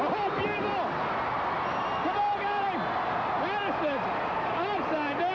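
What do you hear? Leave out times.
People's voices, speaking or shouting, over steady arena crowd noise throughout.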